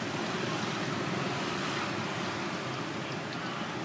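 Steady road traffic noise, a continuous wash of passing vehicles, with a faint steady hum underneath.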